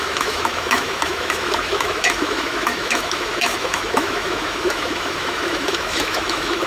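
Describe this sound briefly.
Spoons clinking and scraping against stainless steel bowls during a meal.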